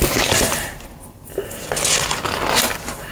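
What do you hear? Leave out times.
Paper pages of a spiral-bound scrapbook rustling and crinkling as they are handled.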